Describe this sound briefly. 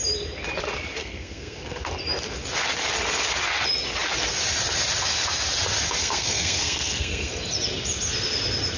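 A raw beef burger patty frying in a small pan on a spirit stove.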